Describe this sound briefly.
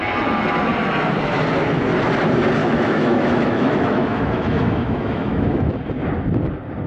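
Boeing 737-800's twin CFM56-7B turbofans at takeoff thrust as the jet climbs out after lift-off.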